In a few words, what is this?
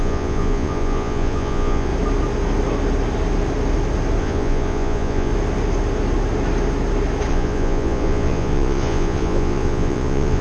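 truck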